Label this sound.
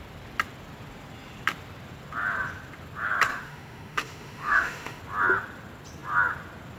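crow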